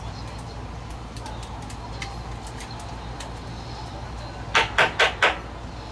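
Four quick, sharp knocks in a row about two-thirds of the way in, then one more near the end, over faint scattered handling clicks and a steady low hum.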